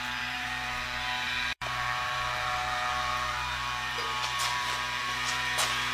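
Steady electrical mains hum, a buzz made of many even tones. It cuts out for an instant a little after one and a half seconds in. A few faint ticks come near the end.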